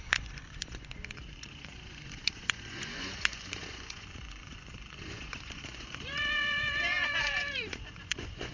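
Trials motorcycle being hopped and balanced on concrete blocks: short engine blips and sharp knocks of tyres and chassis landing on concrete. From about five and a half seconds in comes a loud, high, wavering held yell lasting about a second and a half, falling away at its end.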